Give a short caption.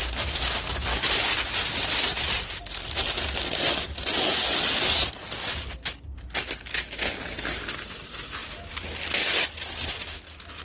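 Brown paper being pulled off a roll, torn and spread out flat, crinkling and rustling in irregular bursts, several of them sharp and loud.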